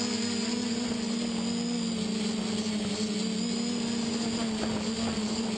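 Quadcopter's brushless motors (SunnySky 2212 980kv) spinning 10x5 propellers, a steady buzzing drone that wavers slightly in pitch, with a faint high whine above it.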